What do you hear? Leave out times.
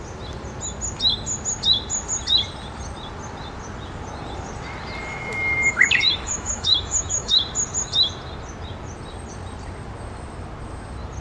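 Wild songbirds singing.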